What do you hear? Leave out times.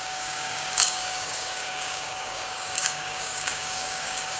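Crumby battery-powered 12,000 RPM mini vacuum running with a steady whine as it is pushed along a table, its brushes rubbing the surface while it sucks up potato chip crumbs.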